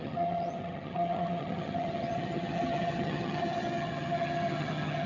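Railway level-crossing warning signal beeping evenly, a little more than once a second, as a train approaches. Beneath it is the low steady hum and rumble of the train.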